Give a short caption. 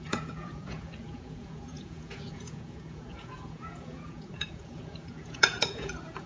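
Close-up eating sounds: chewing, with occasional sharp clinks of a metal spoon and fork against a glass bowl and plate.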